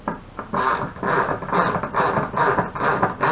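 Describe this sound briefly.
Molded-plastic poultry nipples being screwed by hand into the threaded holes of a plastic 5-gallon bucket.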